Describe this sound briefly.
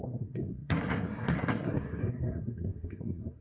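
Aerial fireworks going off in quick succession: a dense run of low booms.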